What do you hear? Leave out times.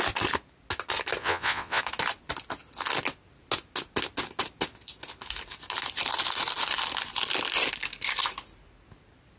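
Plastic lollipop wrapper crinkling and crackling as fingers work it open: a few scattered crackles.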